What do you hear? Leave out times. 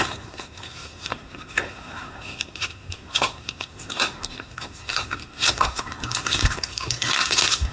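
Paper bills and a savings-challenge envelope being handled, rustling and crinkling in irregular bursts with small clicks as cash is counted out and stuffed into the challenge's pockets.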